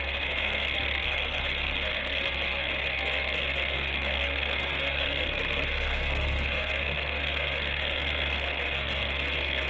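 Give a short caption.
Electric motors and propellers of a small radio-controlled aircraft, heard through its onboard camera's microphone: a loud, steady whine and drone with no breaks as it lifts off the grass and climbs.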